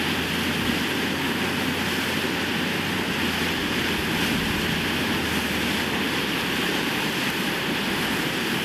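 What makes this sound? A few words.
noise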